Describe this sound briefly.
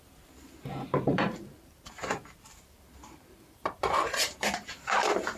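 Clinks, knocks and rattles of a small food bowl and plastic tubs of grain feed being handled and set down, with a plastic lid fitted onto a tub.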